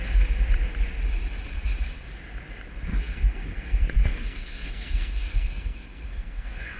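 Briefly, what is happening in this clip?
Wind buffeting the microphone of a body-mounted action camera on a moving skier, with the hiss and scrape of skis on packed snow swelling and fading with each turn.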